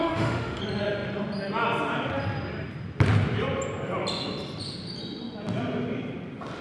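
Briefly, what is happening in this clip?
Basketball being dribbled and bouncing on a hardwood gym floor, with sneakers squeaking and players calling out, all echoing in a large gym.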